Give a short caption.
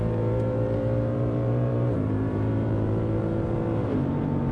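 Car engine running under way in traffic, heard from inside the cabin.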